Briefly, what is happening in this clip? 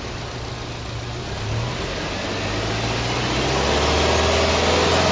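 Subaru Legacy B4 2.0GT spec.B's turbocharged 2.0-litre flat-four boxer engine idling steadily.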